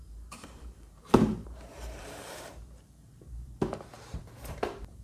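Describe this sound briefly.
Cardboard product boxes being handled on a table: rustling and scraping of the cardboard, broken by a series of sharp knocks and taps as boxes are set down.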